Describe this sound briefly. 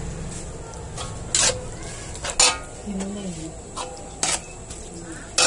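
Metal spatula stirring and scraping bacon, mushrooms and creamed corn in a frying pan over a low sizzle.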